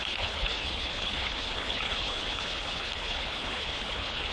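Shallow river rapids rushing steadily over rocks, with a handful of short sharp clicks scattered through.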